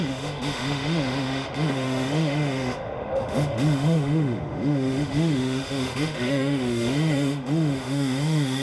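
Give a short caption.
Hillclimb dirt bike's engine revving hard on a steep climb, its pitch rising and falling constantly with the throttle.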